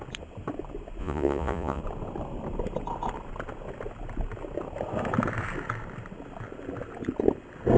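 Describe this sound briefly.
Amplified pond-water recording: faint, irregular crackling and gurgling.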